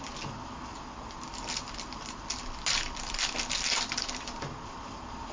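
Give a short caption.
Foil wrappers of 2022 Topps Chrome Formula One hobby packs crinkling as they are handled and torn open by hand.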